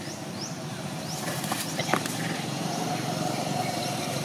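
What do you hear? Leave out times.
Outdoor ambience: a steady low drone of distant motor traffic.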